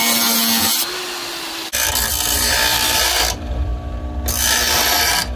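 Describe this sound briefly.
Angle grinder with a cut-off wheel cutting steel plate, its whine slowly dropping in pitch under load.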